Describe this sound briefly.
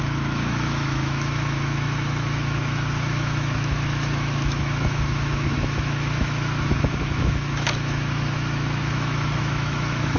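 Polaris Sportsman 570 ATV's single-cylinder engine running at a steady low speed on a dirt trail, its pitch barely changing, with occasional brief clicks and knocks.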